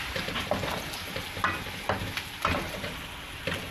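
Chopped onions sizzling in hot oil in a metal wok as they are browned, with a wooden spoon stirring and scraping against the pan in about six sharp, uneven strokes.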